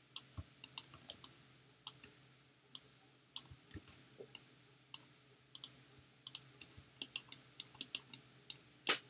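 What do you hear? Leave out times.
Computer mouse and keyboard clicking irregularly, single clicks and quick clusters, over a faint steady low hum.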